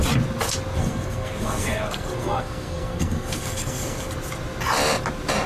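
Desk handling at a computer: two sharp clicks about half a second and half a second in, and a short clatter about four and a half seconds in as a hand goes to the keyboard, over a steady faint hum.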